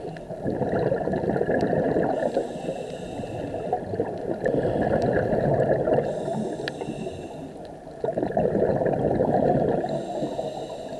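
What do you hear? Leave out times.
A scuba diver breathing through a regulator underwater, about six breaths. Each breath has a short hiss on the inhale.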